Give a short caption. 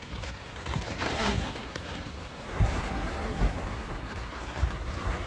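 Plastic tarpaulin rustling and crinkling as it is pulled and spread over a log frame, in several louder swells over a steady hiss.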